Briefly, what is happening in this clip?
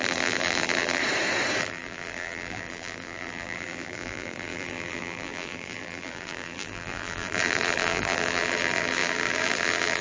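Propane roof torch burning at full flame with a loud, steady rush as it chars wood.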